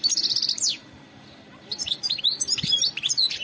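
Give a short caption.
European goldfinch singing in repeated phrases of rapid, high twittering and tinkling notes.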